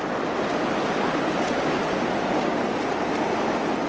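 Ocean surf washing onto the shore, a steady noise of breaking waves.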